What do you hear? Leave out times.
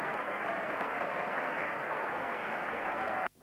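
Large football crowd on the terraces making a loud, steady noise of many voices together, their reaction to a near miss in the goalmouth.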